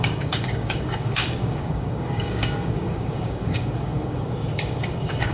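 Scattered light clicks of a hex key working the mounting bolts of an e-bike disc brake caliper, the bolts being snugged only loosely so the caliper can still be shifted, over a steady low hum.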